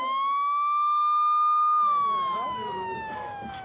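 Police siren wailing: one long tone that climbs a little, holds, then slowly falls over the last two seconds. Crowd voices and street noise come in underneath about halfway through.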